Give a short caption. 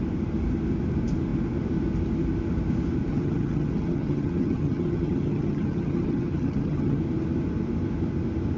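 Steady cabin noise inside a Boeing 737-900ER on the ground after landing: the CFM56-7B engines at idle and the cabin air system, a constant low rumble with a steady hum.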